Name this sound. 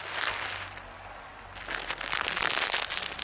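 rustling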